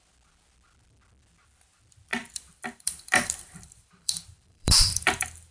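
Metal link bracelet and folding clasp of a TEVISE Submariner-homage watch being handled: a run of small metallic clicks and clinks starting about two seconds in, the loudest a sharp snap about four and a half seconds in.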